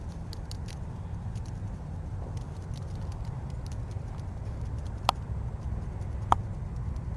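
Low steady outdoor rumble with faint scattered ticks, and two sharp clicks a little over a second apart in the second half.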